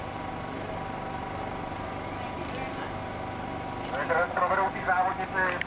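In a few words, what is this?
applause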